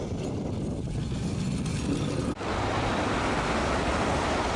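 Tram running along snowy street tracks, mostly a low rumble. About two and a half seconds in the sound cuts abruptly to steady road-traffic noise with more hiss, vehicles driving on a snowy street.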